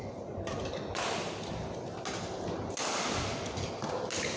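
Badminton rally: rackets striking a shuttlecock, several sharp hits at uneven spacing, three of them loud, each ringing briefly in the hall.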